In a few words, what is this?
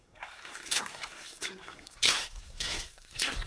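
water splash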